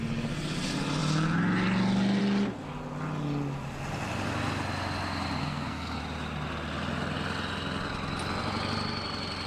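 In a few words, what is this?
truck engine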